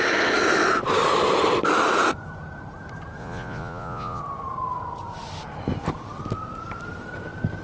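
Three loud bursts of hiss-like noise that start and cut off suddenly in the first two seconds. Then a quieter wailing siren, its pitch rising and falling slowly twice.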